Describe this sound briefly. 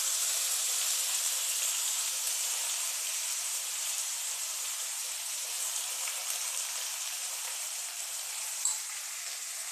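Finely chopped red onions sizzling in hot oil with cumin seeds in a nonstick kadai.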